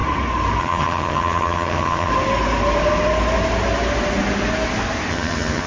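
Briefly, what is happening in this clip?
Daegu Metro Line 3 rubber-tyred straddle monorail train pulling away from a station platform and accelerating.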